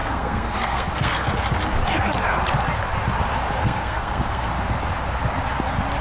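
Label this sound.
horse hooves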